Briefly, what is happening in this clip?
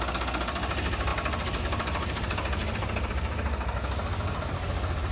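Farmtrac 45 Supermaxx tractor's three-cylinder diesel engine running steadily as the tractor is driven, with a crisp, sharp note.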